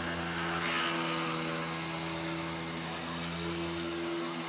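CNC machine's 48 V, 400 W DC spindle motor running steadily under PWM speed control: a steady hum with a thin high whine above it. The deepest part of the hum drops away near the end.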